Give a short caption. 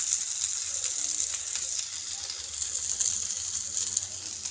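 Stuffed capsicum rings shallow-frying in oil on a nonstick tawa: a steady sizzling hiss with fine crackling pops.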